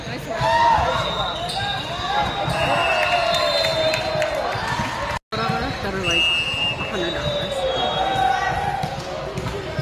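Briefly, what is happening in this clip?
Echoing gym sound of a volleyball match: sneakers squeaking on the hardwood court, balls thudding and bouncing, and players and spectators calling out indistinctly.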